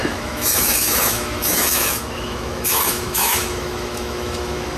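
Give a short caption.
Aerosol spray can sprayed in about ten short hissing bursts onto a new drilled and slotted brake rotor.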